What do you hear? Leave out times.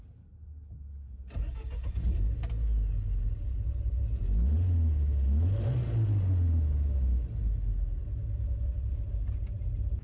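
Bedford CF2 van's 2.3-litre four-cylinder engine starting up.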